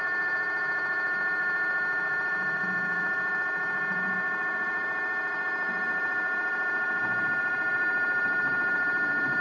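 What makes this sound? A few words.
station alarm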